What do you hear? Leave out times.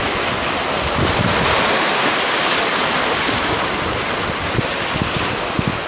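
Small waves lapping and splashing around boulders on a rocky shore, a steady wash of surf with occasional low thumps.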